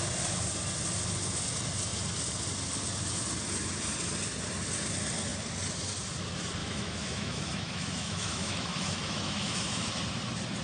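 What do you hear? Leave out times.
Freight train passing close by.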